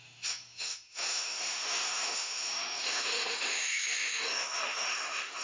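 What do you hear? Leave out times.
Compressed-air blow gun blasting air into a freshly reamed valve guide of a VW 8v cylinder head to clear out brass shavings.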